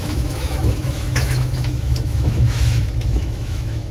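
Inside a CrossCountry HST passenger coach running slowly into a station: a steady low rumble of wheels and running gear on the track, with scattered light clicks and knocks.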